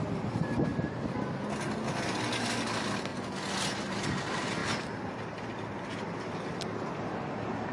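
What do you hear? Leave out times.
City traffic noise as a police emergency-service truck drives slowly past, its engine running with a low drone that rises slightly as it comes close.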